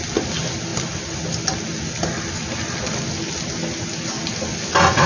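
Chopped onions and freshly added tomato pieces frying in oil in a kadai: a soft, steady sizzle with a few scattered light pops. A single sharp knock sounds near the end.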